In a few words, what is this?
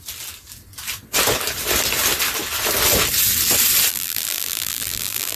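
plastic packaging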